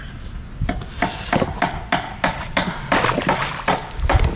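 Hollow plastic knocks and clatter of plastic duck decoys being handled against a plastic kayak and set out on the water: an irregular run of sharp knocks, several a second, starting about a second in.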